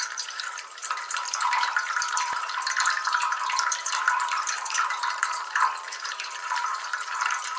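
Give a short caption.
Water from a small metal tiered cascade fountain trickling down from one leaf-shaped cup to the next into a rock-filled basin, a steady trickle flecked with small splashes.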